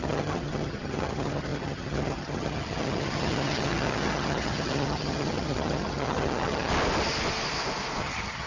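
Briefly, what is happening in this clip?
Wind buffeting a phone's microphone in loud, uneven gusts, over the steady rush of motorway traffic running alongside.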